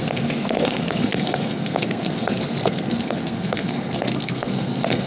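A chow chow dog lapping water: a run of quick wet clicks and plips, about two to three a second, uneven in spacing.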